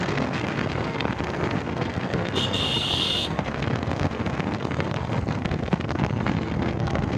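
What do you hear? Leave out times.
Wind buffeting the phone's microphone on a moving motorbike, a steady rushing noise over the low rumble of the ride.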